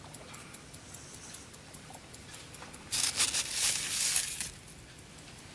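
A clock ticking steadily, about three ticks a second. About two and a half seconds in, a louder scraping noise lasts about a second and a half.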